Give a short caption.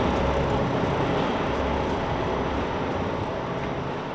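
A Bombardier Flexity Outlook low-floor streetcar rolling slowly up to a platform: a steady rumble of wheels and running gear with no distinct events, fading out gradually.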